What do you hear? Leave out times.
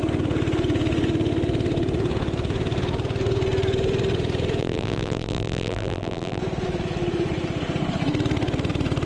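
Small engine of a solid-tire racing lawn mower running hard at speed.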